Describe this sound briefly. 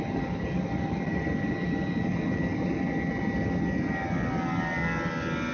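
Jet airliner's turbofan engines heard from inside the cabin during the climb after takeoff.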